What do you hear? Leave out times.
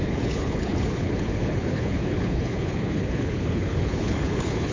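Steady rush of water released through a dam's open spillway gates, mixed with wind buffeting the microphone.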